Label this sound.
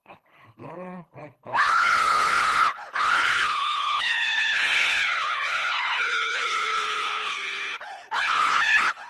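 scream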